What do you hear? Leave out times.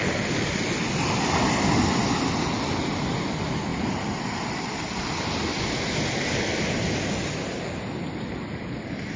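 Surf breaking on a beach, mixed with wind buffeting the microphone, as a steady rushing noise.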